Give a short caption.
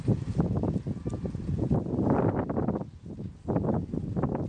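Close, irregular rustling and crackling of hands working potting soil and handling thin plastic seedling pots.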